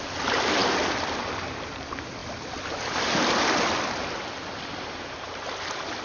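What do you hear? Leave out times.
Ocean waves washing onto a shore, three surges that each swell and fade away.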